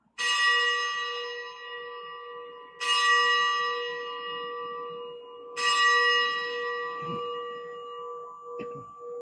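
A bell struck three times, about two and a half seconds apart, each stroke ringing on and slowly dying away. It is rung at the elevation of the chalice after the words of consecration at Mass.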